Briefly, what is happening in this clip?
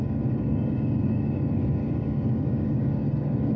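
Airbus A320's twin jet engines at climb power with airflow noise, heard inside the passenger cabin.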